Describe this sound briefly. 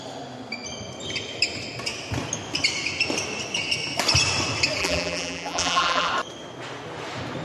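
Badminton doubles play on a wooden court: shoes squeaking sharply again and again, and rackets striking the shuttlecock during rallies, with voices and calls ringing in a large hall.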